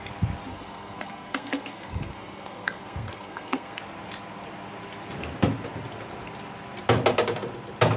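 Scattered soft knocks and clicks from eating pasta with forks off a paper plate, over a faint steady hum. A louder cluster of sounds comes about seven seconds in.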